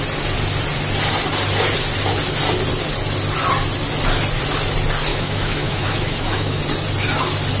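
Spice masala sizzling and bubbling in an aluminium kadai as it is fried down until the oil separates, a steady hiss. A spatula scrapes and stirs through it, with a few louder scrapes, the clearest near the middle and near the end.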